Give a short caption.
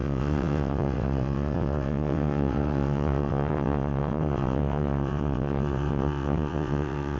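Speedboat's outboard motor running under way while towing a banana boat, with wind buffeting the microphone.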